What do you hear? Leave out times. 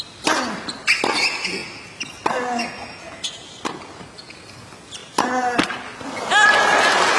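A tennis rally on a hard court.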